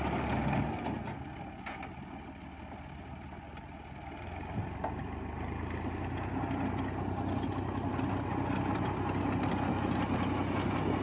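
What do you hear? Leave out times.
Diesel farm tractor running steadily under load as it drives a rotavator through the soil, with the rotor's blades churning the earth.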